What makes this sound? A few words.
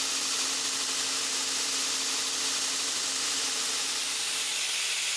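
belt grinder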